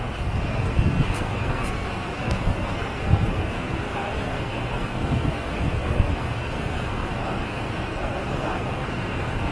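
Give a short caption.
Steady low hum and background noise on an outdoor clay tennis court, with faint voices.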